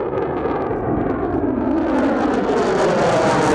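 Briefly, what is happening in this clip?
An F-35 fighter jet's single turbofan engine running at high power with afterburner lit as the jet flies past during aerobatic manoeuvres.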